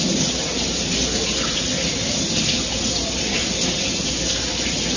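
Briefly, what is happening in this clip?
Kitchen tap running into a stainless steel sink as hands are washed under it.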